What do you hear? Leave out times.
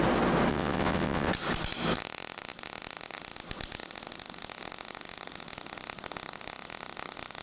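MIG welder arc on steel square tubing.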